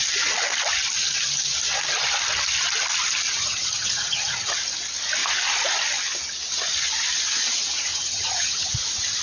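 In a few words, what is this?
water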